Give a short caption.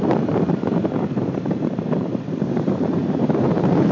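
Loud wind rush on the microphone of a phone held out while riding a 50cc scooter.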